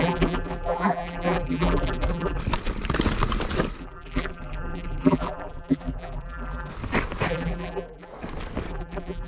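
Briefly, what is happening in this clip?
Mountain bike rattling down a steep, rocky trail: tyres knocking over rocks and roots, with the chain and frame clattering.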